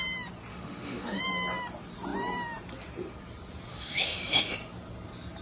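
Ginger kitten meowing three times in short, high-pitched mews about a second apart, then a brief higher squeal about three and a half seconds in.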